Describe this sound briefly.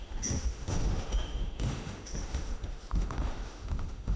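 Indoor football game in a sports hall: a ball being kicked and thudding on the hard floor, running footsteps, and several short high squeaks of sneakers on the floor, with the ring of the large hall behind them.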